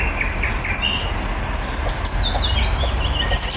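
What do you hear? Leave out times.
Several songbirds singing at once in the treetops: overlapping trills, chirps and short warbled phrases, with a low steady rumble underneath.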